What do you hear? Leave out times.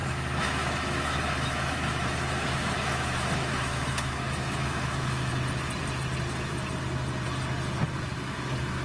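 Komatsu D31P crawler bulldozer's diesel engine running steadily as the dozer pushes a load of soil with its blade, a constant low engine note with no changes in speed.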